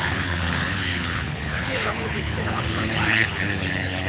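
Motocross bikes running on the track, a steady engine drone carried from a distance, with people's voices talking over it.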